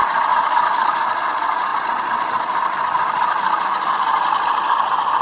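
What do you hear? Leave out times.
Model train running with its wheels and body clattering over the track, heard through a small camera riding on the train, as a steady, noisy rattle.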